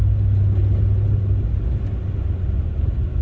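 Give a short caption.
Steady low drone inside the cabin of a Chrysler 300C with its Hemi V8, cruising with tyres running on a snow-covered road.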